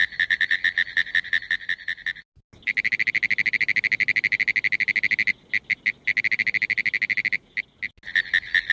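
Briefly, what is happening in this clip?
Recorded call of a pine woods treefrog: long trains of rapid, rattling clicks, broken by a few short gaps and brief choppy stretches.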